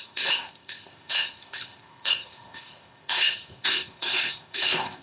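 Metal spatula scraping and stirring whole spices around a dry metal kadhai, about two strokes a second, with the seeds rattling against the pan as they dry-roast on a low flame.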